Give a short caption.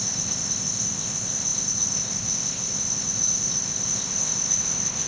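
Steady chorus of insects chirring, a shrill high drone that swells and fades a few times over a low steady hum.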